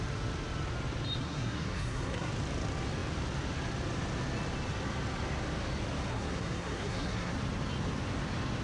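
Motorbike ride in dense city traffic: motorbike, car and truck engines running all around with road noise, steady throughout. It drops a little shortly before the end.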